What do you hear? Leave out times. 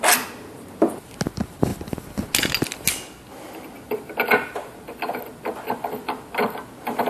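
Metal knocks and clicks as a large thread tap is handled and seated in an aluminium pipe clamped in a bench vise.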